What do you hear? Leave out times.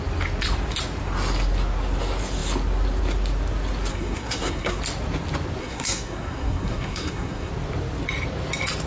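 Someone eating sweet potato glass noodles and braised cucumber: slurping the noodles in, chewing and wet mouth smacks, with many short sharp clicks scattered throughout.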